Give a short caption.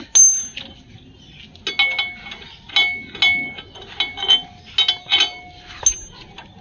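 Metal tools and bolts clinking against the tractor's steel PTO housing and pan, each clink ringing briefly like a bell.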